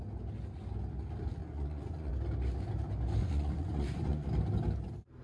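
383 stroker LT1 small-block Chevy V8 running steadily on an engine dyno, heard outside through its exhaust stacks. The sound cuts off suddenly near the end.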